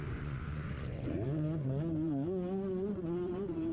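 Motocross bike engine heard onboard while riding: a rushing noise with the engine low for about the first second, then the revs climb sharply and the engine runs hard under throttle, its pitch wavering, with a brief dip near the end.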